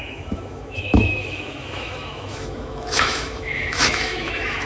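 Kitchen knife and vegetables knocking on a plastic cutting board: a few separate knocks, the loudest about a second in, and a sharper click about three seconds in.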